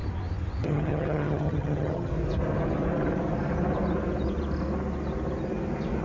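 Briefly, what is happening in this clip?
A steady, low mechanical hum, such as a motor or engine running, in open air.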